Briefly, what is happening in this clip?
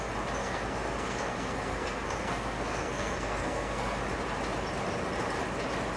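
Sawmill machinery running steadily.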